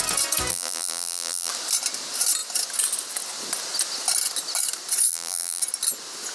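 Stainless-steel chimney pipe sections of a G-Stove wood stove clinking and scraping against each other and the stove body as they are pulled out of the firebox and set down: a string of light, irregular metallic clinks.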